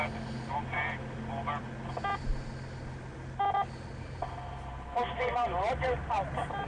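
Military radio voice traffic, hard to make out, over a steady low hum. About five seconds in comes a run of sharp clicks and sliding tones.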